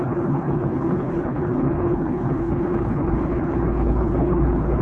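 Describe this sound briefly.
Cabin noise of a Boeing 737-800 airliner: its CFM56 engines running and the air rushing past the fuselage as a loud, steady drone with a low hum.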